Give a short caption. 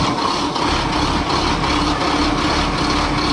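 Medium-duty chip truck's engine idling steadily, its tilt hood open.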